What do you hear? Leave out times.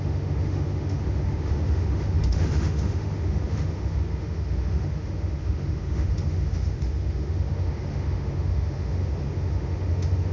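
Mercedes-Benz Citaro city bus engine running with a steady low rumble.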